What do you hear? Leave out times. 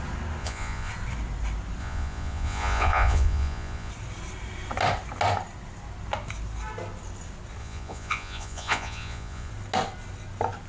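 Rolling pin rolling out stuffed dough on a round wooden board.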